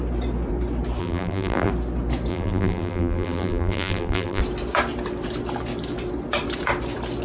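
Kitchen handling sounds: a few sharp knocks and clicks as things are picked up and a wooden spoon stirs thick stew in a Dutch oven, over a steady low hum.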